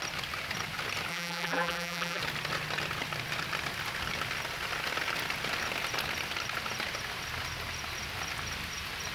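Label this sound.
rain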